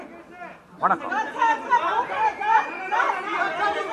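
Several people talking over one another, after a brief lull at the start.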